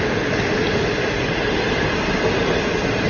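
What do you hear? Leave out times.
A train of green conventional passenger coaches passing at close range: the steady rumble and hiss of steel wheels rolling on the rails.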